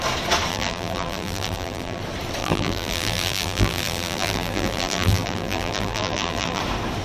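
A knife scraping and slicing at a pineapple, then a sharp knock as the knife is set down on the cutting board, followed by thin plastic bag crinkling as the peeled pineapple is slipped into it, with a couple of lighter knocks.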